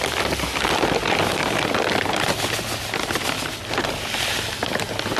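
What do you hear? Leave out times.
Play sand pouring from a plastic bag into a wooden casting flask: a hiss of falling grains with bag crinkling, coming in several surges as the bag is tipped.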